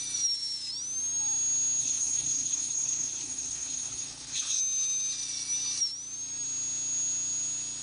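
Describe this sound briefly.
A straight-shaft high-speed dental drill (about 400,000 RPM) with a #8 carbide round bur engraving stainless steel. It gives a high, steady whine that sags in pitch again and again as the bur bites into the metal, and climbs back when the load eases.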